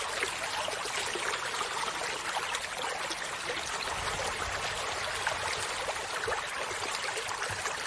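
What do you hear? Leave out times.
Shallow stream running over rocks, a steady, unbroken trickle of water over stones.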